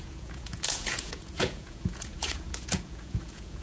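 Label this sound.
slime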